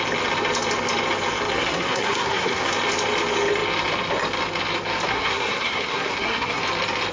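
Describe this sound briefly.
Metal-turning lathe running steadily with a continuous hum, its tool cutting the spinning metal blank.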